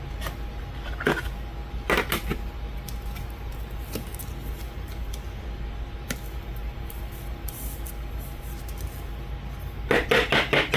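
Trading cards and packaging being handled by hand: a few sharp single clicks, then a quick run of about five clicks near the end.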